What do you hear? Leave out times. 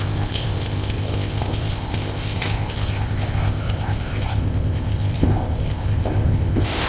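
Thick masala cooking in a frying pan and stirred with a wooden spatula, over a steady low hum.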